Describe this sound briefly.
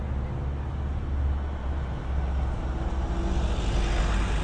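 Urban road traffic: a steady low rumble of engines.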